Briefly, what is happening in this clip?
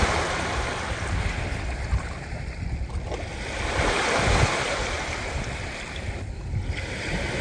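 Ocean surf.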